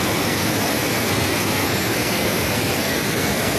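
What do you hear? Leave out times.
River water cascading over rock ledges in white-water rapids and small falls.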